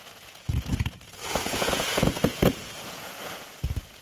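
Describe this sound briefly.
Fireworks going off: many sharp bangs.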